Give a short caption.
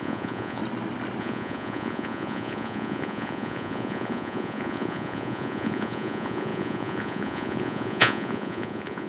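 Electric kettle coming to the boil, a steady rushing, bubbling noise.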